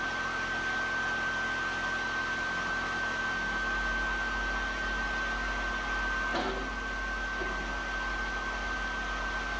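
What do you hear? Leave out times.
Steady rush of a shop ventilation blower with a fixed high whine.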